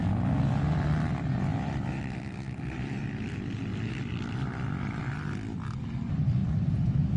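Engines of several racing quads (ATVs) revving hard as the pack passes, pitch rising and falling with the throttle; louder again near the end.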